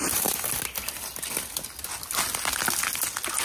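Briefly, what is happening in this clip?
Dry leaf litter and twigs rustling and cracking underfoot as someone clambers through forest undergrowth, with irregular crunches and snaps throughout.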